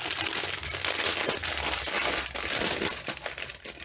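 Clear plastic bag of small diamond-drill packets crinkling in the hands, in irregular crackles.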